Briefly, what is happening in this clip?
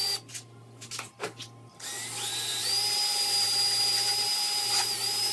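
Ryobi cordless drill with a spade bit boring slowly through the plastic wall of an ice chest. It runs in starts and stops, and its motor whines up to speed with each trigger pull.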